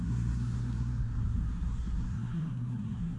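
Small car's engine running in a steady low hum, heard from inside the cabin while the car pulls into a parking spot.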